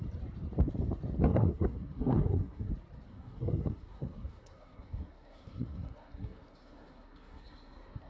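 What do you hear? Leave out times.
Crane engine running steadily as it hoists a precast concrete column from lying flat to upright.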